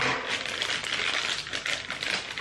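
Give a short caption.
Thin clear plastic packaging bag crinkling and rustling in the hands as a pair of safety glasses is worked out of it.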